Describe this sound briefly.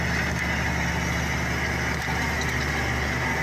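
Shantui SD16 crawler bulldozer's diesel engine running steadily as the dozer pushes through brush and bamboo.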